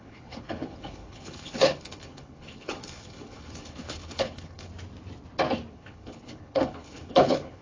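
A metal fire tool knocking and scraping in a steel fire bowl as burning wood and coals are stirred, in scattered strokes about a second apart.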